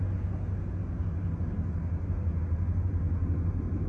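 A steady low rumble with a constant low hum and no distinct events.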